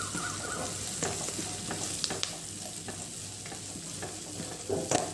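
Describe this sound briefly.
Sliced onions sizzling steadily in hot oil in a non-stick kadai as they are sautéed, stirred with a spatula that scrapes and taps the pan a few times.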